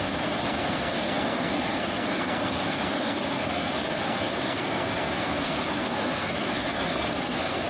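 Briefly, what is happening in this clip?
Mountain stream rushing steadily over rocks in a small cascade, a continuous even rush of water.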